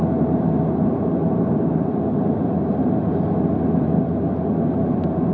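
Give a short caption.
Airliner cabin noise on final approach: a steady rush of engine and airflow noise with the main landing gear extended, moments before touchdown.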